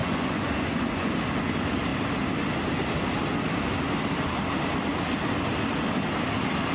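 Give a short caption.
Long freight train of autorack and double-stack container cars rolling past close by: a loud, steady noise of steel wheels running on the rails.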